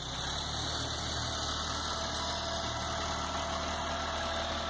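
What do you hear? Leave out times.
Tractor engine running steadily as it works a Nut Row Pro almond orchard implement, under a broad mechanical hiss.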